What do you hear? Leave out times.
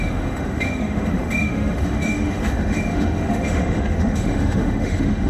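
Union Pacific diesel locomotive's air horn sounding a long chord blast, a brief break.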